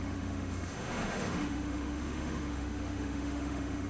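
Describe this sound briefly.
Truck horn sounded in four short blasts in quick succession.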